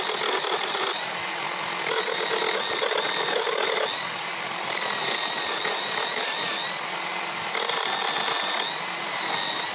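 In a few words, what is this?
drill lathe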